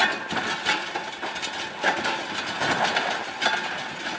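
Wooden handcart with large spoked wheels rolling over a gravel dirt road, its wheels and frame rattling and knocking with irregular clicks about once or twice a second.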